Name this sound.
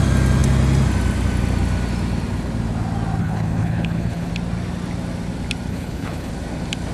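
motorcycle engine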